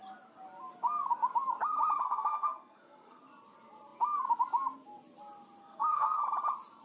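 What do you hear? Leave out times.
Several zebra doves (perkutut) cooing back and forth.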